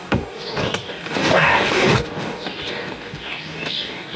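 Handling noise from work on a folding kayak's seat being lashed up with paracord: a couple of sharp clicks and knocks in the first second, then a louder rustling scrape about one and a half seconds in.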